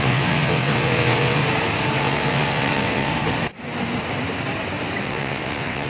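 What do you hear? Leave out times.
Street traffic in floodwater: motorcycle engines running as bikes ride through water 20–30 cm deep, over a steady hiss of moving water.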